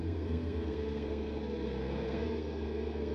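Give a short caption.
Big New Holland farm tractor diesel engines running steadily, one towing a slurry tanker.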